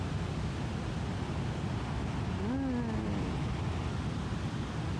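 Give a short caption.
High river water pouring over a dam's gates and churning in the foaming pool below: a loud, steady rush of water.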